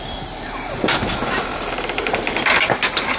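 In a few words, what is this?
crow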